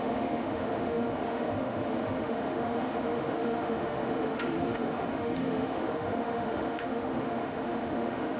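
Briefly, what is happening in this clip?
Pan of sweet-and-sour sauce with pineapple, onion and ginger boiling on a burner: a steady rushing noise with a few sharp clicks scattered through it.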